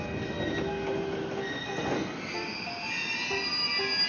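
Electric commuter train running on the rails, with high squealing tones from the wheels over a steady rumble. The sound starts abruptly, and the high tones grow stronger near the end.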